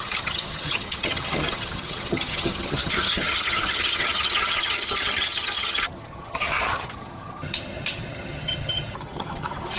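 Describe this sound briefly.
Battered chicken leg deep-frying in hot oil in a small pot: a steady, dense crackle and sizzle of bubbling oil full of tiny pops.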